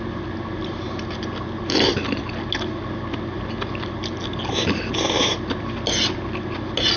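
A person eating spaghetti peperoncino, slurping noodles off a fork and chewing. The mouth noises come in several short bursts, the longest about five seconds in.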